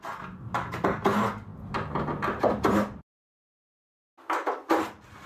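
Knocks and clatter of a cordless driver working on a headlight's mounting bolts. The sound comes in two short stretches with a gap of about a second between them.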